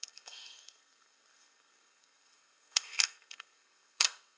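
Small plastic toy pieces clicking and knocking against a plastic dollhouse display case as they are set in place. There are a few faint clicks near the start, a cluster of sharp clicks about two and a half seconds in, and one loud click a second later.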